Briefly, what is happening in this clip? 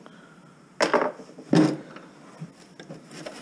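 Screwdrivers and other metal hand tools clattering as they are picked up and set down.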